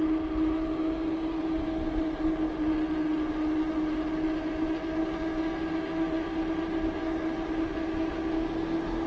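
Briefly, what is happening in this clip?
A motor running steadily with a humming tone.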